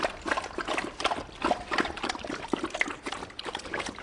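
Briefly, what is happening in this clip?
Belgian Malinois dogs lapping water from a metal pan, many quick irregular wet laps and splashes overlapping.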